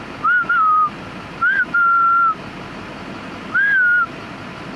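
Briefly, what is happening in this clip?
A person whistling at a blacktail deer to get its attention.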